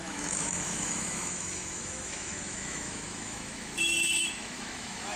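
Steady street traffic of passing cars and auto-rickshaws, with one short vehicle horn honk nearly four seconds in, the loudest sound.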